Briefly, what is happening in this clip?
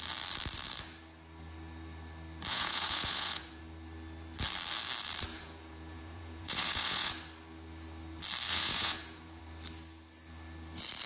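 Welder laying short welds on steel plate.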